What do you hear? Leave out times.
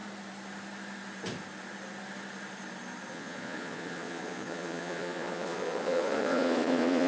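BMW E65/E66 7 Series engine starting with a brief flare in revs that settles to a steady idle.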